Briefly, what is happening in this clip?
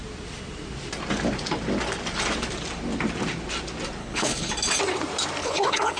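Low room hum with soft handling sounds.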